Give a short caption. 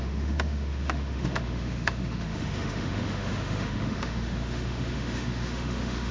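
Jeep Cherokee XJ engine running at low speed as it fords a shallow river, water sloshing around the wheels.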